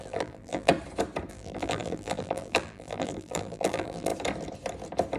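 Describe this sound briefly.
Hand ratchet and socket clicking in quick runs as 8mm screws are undone.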